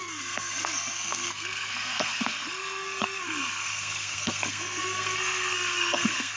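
Remote-control toy excavator's small electric motors whining in repeated runs of about a second, each sliding up at the start and down at the end as the arm moves, with sharp plastic clicks in between.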